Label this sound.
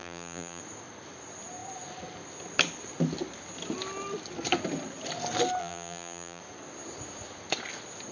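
insects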